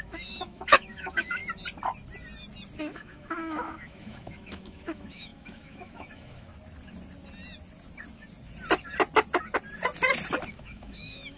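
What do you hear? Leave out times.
A flock of young chickens clucking in short calls while they peck at the ground. Their beaks strike the dirt in sharp taps, sometimes in quick runs of several.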